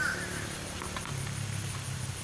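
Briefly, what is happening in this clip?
Tennis ball strikes on a hard court: two light pops.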